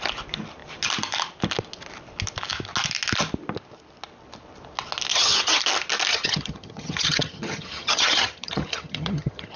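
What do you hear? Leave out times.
A monkey handling a roll of clear packing tape and its plastic wrapping. Repeated short bursts of tearing and crinkling are broken up by sharp clicks and taps.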